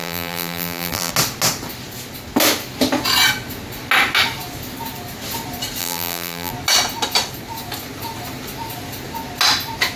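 Sharp, separate clinks and knocks of kitchenware: a ladle tapping against a glass bowl as rice is packed into it, then the glass bowl and a plate knocking together and on the counter. About seven knocks in all, three in quick succession about a second in, then single ones every few seconds.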